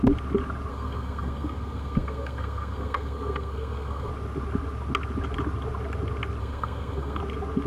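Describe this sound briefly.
Underwater ambience on a coral reef: a steady low hum with a faint steady whine, broken by scattered sharp clicks and pops.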